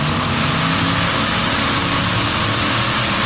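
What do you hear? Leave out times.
Drag-racing dragster engine idling steadily at the starting line.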